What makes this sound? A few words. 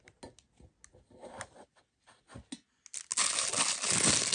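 plastic wrapping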